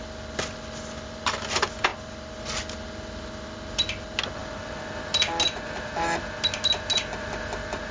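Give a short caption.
Computer keyboard being typed on in irregular bursts of key clicks, some keystrokes answered by a short high beep from the computer, over a steady electrical hum.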